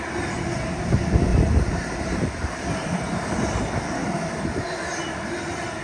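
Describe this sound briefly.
Freight train running through the station at speed.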